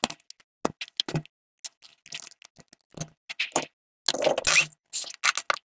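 Short, irregular scraping strokes on an instant scratch-off lottery ticket, as the coating is scratched away. The strokes come more often and louder from about four seconds in.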